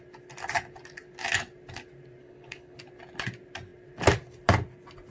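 Irregular light clicks and taps of small hard plastic fishing lures and their treble hooks being set into the slots of a plastic tackle box, with two louder clicks near the end.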